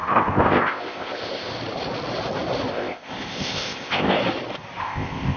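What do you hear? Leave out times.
Wind buffeting the microphone of a camera on a road bike moving at about 25 mph, rising and falling in several gusts.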